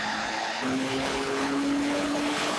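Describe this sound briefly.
Air-cooled four-valve engine on an engine dyno being revved, its pitch climbing steadily.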